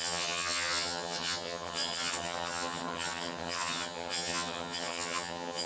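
Sandwich-shop kitchen clatter: many short clicks and clinks of utensils and containers, several a second, over a steady background hiss.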